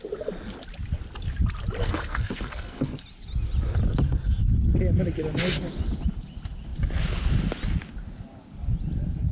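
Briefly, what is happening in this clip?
Kayak paddles dipping and splashing in river water in irregular strokes.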